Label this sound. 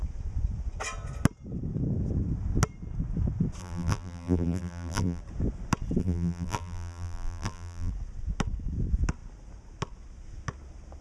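basketball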